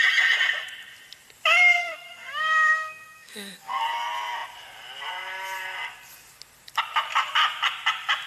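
A children's farm sound book playing recorded farm-animal sounds one after another through its small speaker: a series of separate animal calls, some falling in pitch. Near the end comes a fast, evenly repeated pulsing sound.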